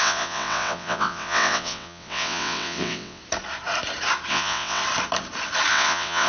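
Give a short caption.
Trading cards handled in a stack: faint sliding and rubbing of card against card, with a few light clicks as cards are set down.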